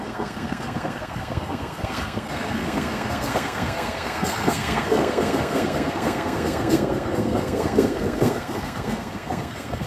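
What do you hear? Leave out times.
Passenger train coach running along the track, heard from its open doorway: a steady rumble of wheels on rail with irregular sharp clicks over rail joints.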